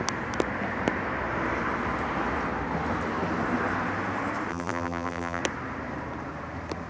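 Siemens U2 light rail train rolling slowly past, a steady running noise of wheels and motors that swells in the middle and eases off toward the end. Several sharp ticks from the recording phone's case are scattered through it.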